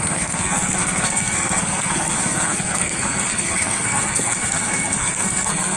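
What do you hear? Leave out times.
Full, unthrottled stream of water from a 2-horsepower deep-well submersible pump pouring out of a steel discharge pipe and splashing into a plastic drum, a steady gushing with a low hum underneath.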